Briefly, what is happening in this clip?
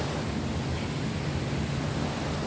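Waterfall and stream water rushing steadily.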